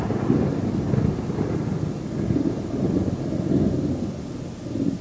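Deep rolling rumble of an explosion dying away slowly, with a couple of smaller swells as it fades.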